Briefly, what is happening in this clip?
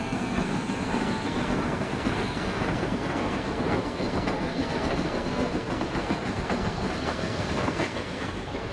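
Geared steam locomotive working hard up a grade as it passes close by, its exhaust and running gear making a dense, steady din.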